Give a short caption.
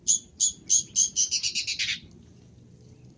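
Long-tailed shrike calling.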